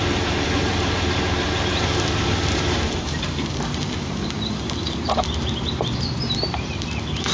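A steady low hum, with faint short high chirps about halfway through and a rise in high hiss near the end.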